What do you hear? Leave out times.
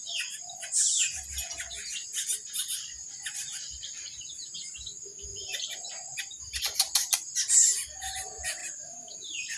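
Young birds chirping: many short, high, falling chirps repeated throughout, over a steady high-pitched hiss.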